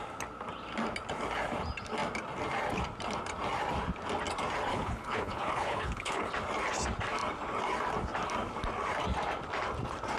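Ratchet clicking from a manual RV awning's roller end head as its spring is wound up by turning the head with pliers: a quick, uneven run of clicks.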